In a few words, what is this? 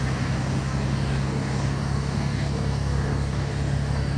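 truck engine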